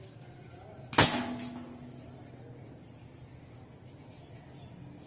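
A single shot from a P10 airgun firing a 21-grain slug: one sharp crack about a second in, with a short ringing tail. Faint bird chirping follows in the background.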